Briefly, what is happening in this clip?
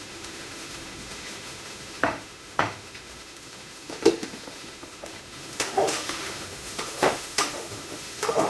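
Rice frying in a steel pot with a steady sizzle.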